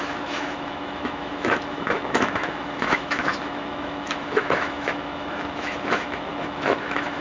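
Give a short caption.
Maxxis Raze cyclocross tire being worked onto a Velocity A23 rim by hand and with a plastic tire lever.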